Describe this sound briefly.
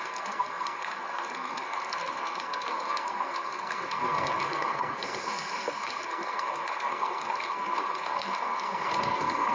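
Underwater audio through a camera housing: a steady hiss and hum with faint scattered clicks.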